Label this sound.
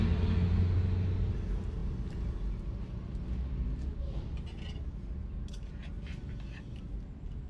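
road vehicle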